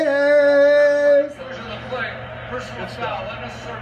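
A fan's loud, long drawn-out shout of "Raiders!", held on one pitch and cut off about one and a half seconds in. Quieter TV game commentary follows.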